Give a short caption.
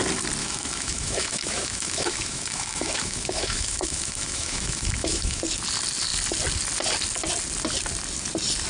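Chicken pieces frying in a creamy butter-and-sour-cream sauce in a wide black metal pan, sizzling steadily.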